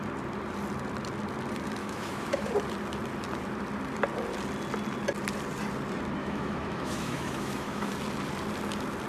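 Egg omelette frying in oil in a nonstick pan, a steady sizzle, with a few light clicks of a spatula against the pan.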